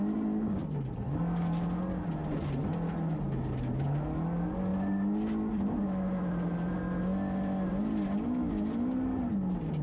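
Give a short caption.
Rally car engine heard from inside the cockpit, revving up and dropping back over and over through gear changes and lifts on a gravel stage, with scattered sharp clicks and knocks over it.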